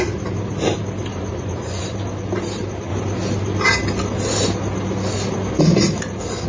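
A metal knife clinks and scrapes against a cooking pot as curry is scraped out onto a plate, in a few separate sharp clicks. A louder knock comes about five and a half seconds in, followed by a little softer clatter.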